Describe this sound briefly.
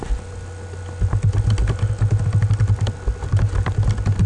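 Typing on a computer keyboard.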